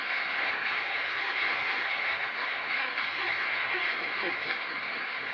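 Audience laughter and applause on an old vinyl record of a comedy sketch: a dense, steady wash, with faint voices under it.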